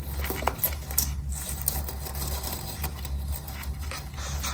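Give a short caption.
Long-haired Syrian hamster scratching and clawing at a wall corner: an irregular patter of small scratches and clicks, over a steady low hum.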